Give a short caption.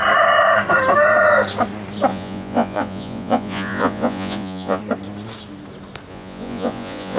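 Aseel rooster clucking and calling.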